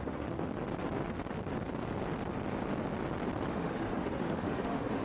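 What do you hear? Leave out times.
Steady rush of wind on the microphone aboard a bass boat running across the water.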